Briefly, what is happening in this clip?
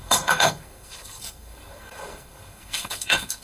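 Steel lathe tooling being handled by hand: a series of separate metal clinks and clanks as the tool post clamp and tool holder are taken off and a boring bar is set in place.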